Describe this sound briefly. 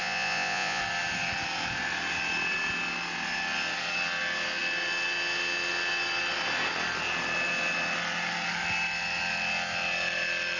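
Large electric-powered model helicopter of the Bell 214, 1.8 m rotor diameter, hovering and flying low: a steady high whine from the electric motor and drive, with the rotor noise beneath.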